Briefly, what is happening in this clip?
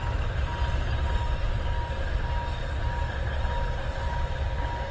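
A narrow-gauge Alishan Forest Railway logging train running away along the track into the forest: a steady low rumble with a faint, steady high tone over it.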